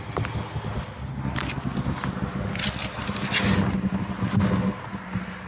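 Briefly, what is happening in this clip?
Handling noise from a handheld phone camera: scattered light clicks and rustles over a faint steady low hum.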